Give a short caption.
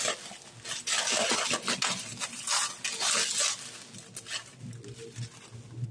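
A plastic packet being torn and crinkled by hand: a short rustle.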